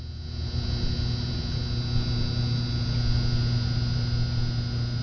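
Steady electrical hum and buzz: a low drone with a thin high whine above it over a hiss, swelling slightly now and then.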